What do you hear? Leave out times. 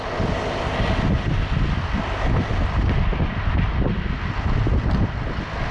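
Rollback tow truck's diesel engine idling steadily, with gusts of wind buffeting the microphone.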